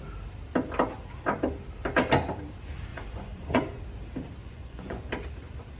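Irregular metal clicks and knocks, about a dozen, loudest in a cluster a little past two seconds in, from a breaker bar and socket worked on a front lower control arm bolt to turn it the final quarter turn after torquing to 160 Nm.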